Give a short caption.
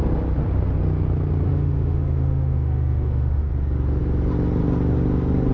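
Royal Enfield Interceptor 650's parallel-twin engine running under way at modest speed.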